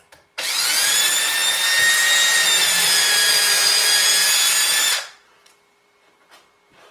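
Cordless drill boring a hole through drywall into a wooden 2x12 framed in behind it: the motor spins up about half a second in, runs at a steady whine for about four and a half seconds, then stops. A few faint clicks follow.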